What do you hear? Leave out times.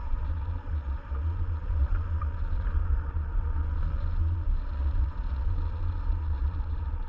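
Wind noise from the airflow over the microphone of a camera mounted on a tandem hang glider in flight: a loud, steady, low buffeting rumble.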